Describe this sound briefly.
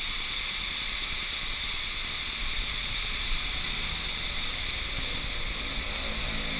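Typhoon rain falling steadily on the street and pavement as an even hiss.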